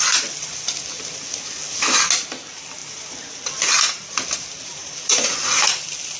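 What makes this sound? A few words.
spatula in pot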